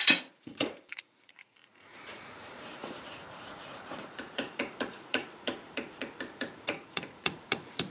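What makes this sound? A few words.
knife tapping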